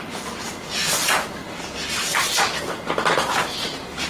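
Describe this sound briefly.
Paper pages of a Bobo magazine anniversary edition being turned one after another, each turn a short swish.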